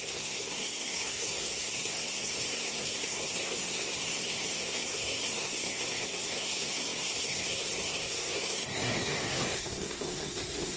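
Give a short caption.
Band sawmill running and sawing through a weathered teak log, with a steady, dense, high-pitched cutting noise.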